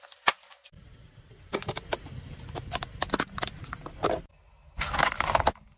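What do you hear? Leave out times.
A car tyre rolling over and crushing small objects, one after another, in short spliced clips: bursts of cracking and crunching with abrupt silent gaps between them.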